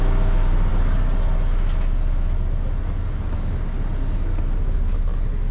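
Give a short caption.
Steady low engine rumble.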